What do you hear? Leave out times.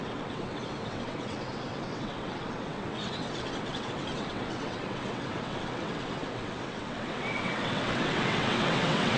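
Steady rushing woodland background noise.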